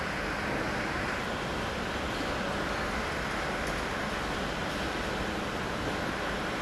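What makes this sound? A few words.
background noise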